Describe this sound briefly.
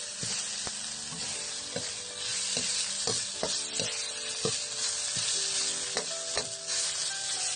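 Chopped aromatics sizzling in hot oil in a metal wok.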